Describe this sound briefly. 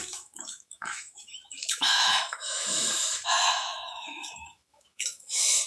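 Close-miked eating sounds: wet chewing of rice and chickpeas, with slurping as broth of a cauliflower curry is sipped from a bowl.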